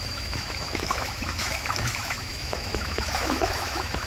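Stream water sloshing and splashing around a person wading waist-deep while hauling a fishing net, with many small irregular splashes and drips over a steady rush of moving water.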